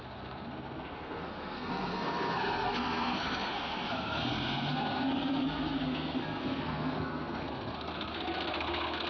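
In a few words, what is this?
diesel engine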